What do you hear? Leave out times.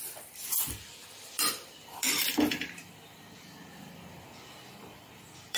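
Steel spoon clinking and scraping against a stainless steel mixing bowl and cup while stirring dry flour, with ringing metallic clinks: a few scattered ones.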